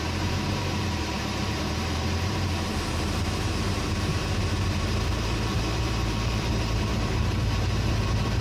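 Sawmill saw machinery running steadily as a log is fed through it: a continuous low drone under an even hissing noise.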